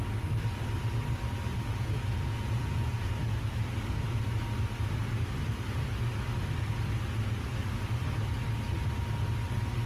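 A steady low rumble with an even hiss over it and a faint high hum, not changing at all.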